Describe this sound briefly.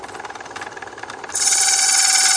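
Key-cutting machine's cutting wheel grinding a notch wider in the bit of a skeleton key, in three bursts.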